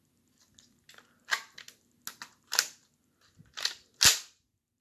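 Lego brick rifle's plastic mechanism being worked: a quick series of about six sharp plastic clacks and snaps, the loudest near the end.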